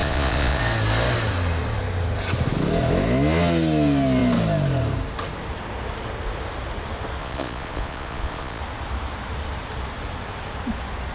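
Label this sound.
motorcycle engine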